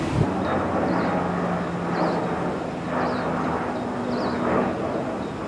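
Boat engine running steadily, a low hum that holds its pitch, with a few faint high chirps over it.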